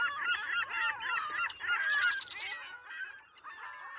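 A flock of gulls calling, many overlapping squawking cries at once, thinning out after about three seconds.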